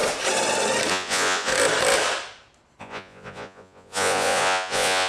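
Cordless power tool running in several short bursts with a pause in the middle, driving in the 15 mm bolts of a driveshaft centre-support bracket.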